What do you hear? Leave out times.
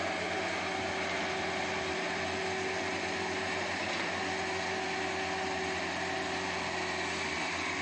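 Engines of two skid-steer loaders, an old Bobcat nearest, running steadily as the machines drive: a loud, constant engine drone with steady tones over it.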